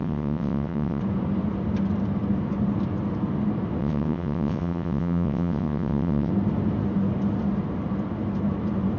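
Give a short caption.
Car driving at a steady speed: even tyre and road noise with a steady low hum.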